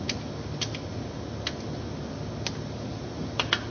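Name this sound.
metal handling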